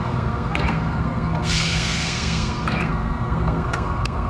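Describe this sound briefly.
Acer AGS-1224AHD hydraulic surface grinder running under power, with a steady machine hum that has a low drone and higher whining tones.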